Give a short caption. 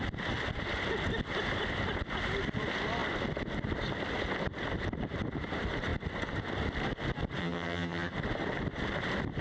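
Strong gusty wind buffeting the microphone over water rushing and breaking along the hull of a small sailboat heeling hard under sail.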